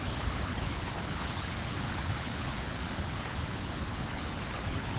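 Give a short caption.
Water pouring over a weir: a steady, even rush of falling water that does not change.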